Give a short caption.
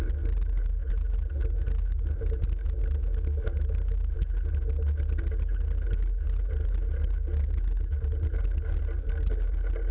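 Train of Rutschebanen, Tivoli's old wooden roller coaster, running along its track: a loud, steady low rumble from the wheels with a faint, even whine over it.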